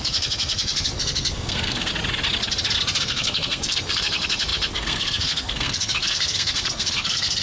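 A flock of sparrows chirping together in a dense, rapid, unbroken chatter of many overlapping chirps, the flock call that draws other sparrows in.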